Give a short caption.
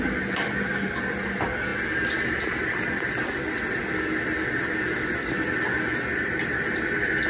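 INAX dual-flush toilet refilling after a flush: water running steadily through the tank.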